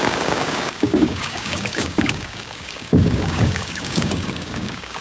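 Rain pattering on a tarp for about a second, then a series of thumps and knocks as someone climbs into a canoe and shifts around in it, the loudest a sharp thump about three seconds in, with rain falling on the lake.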